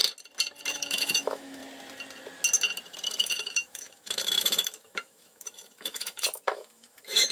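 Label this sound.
metal parts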